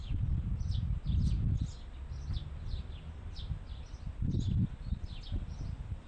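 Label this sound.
sparrow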